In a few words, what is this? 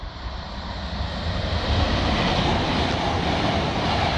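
train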